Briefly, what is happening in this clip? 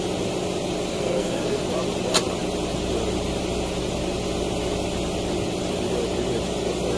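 Steady low hum and rumble.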